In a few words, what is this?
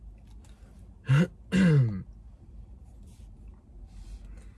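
throat clearing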